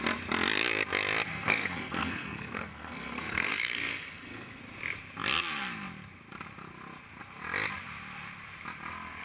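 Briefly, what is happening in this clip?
Racing quad ATV engine revving up and down through the gears, the pitch rising and falling over and over, with scraping and clattering and a few sharp knocks along the way.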